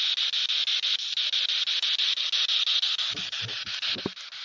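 Radio-scanning spirit box hissing in rapid, even, choppy pulses, about ten a second, as it sweeps through stations in answer to a question put to the spirits. A few brief low fragments of sound come through about three seconds in.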